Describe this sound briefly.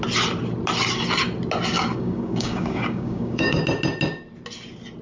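A metal spoon scrapes thick cream cheese mixture out of a bowl with short scraping strokes.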